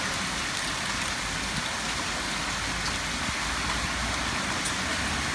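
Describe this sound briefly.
Hail and heavy rain pelting a paved street: a steady dense hiss with scattered small clicks of hailstones.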